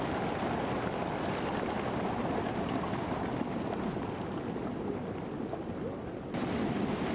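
A mudflow of water, mud and stones rushing down a channel in a steady, loud roar of churning water. The sound shifts abruptly about six and a half seconds in.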